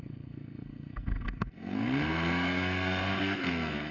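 Motorcycle engine idling with a lumpy beat, a couple of sharp clicks about one and a half seconds in, then revving up quickly and holding a high steady note that dips slightly near the end.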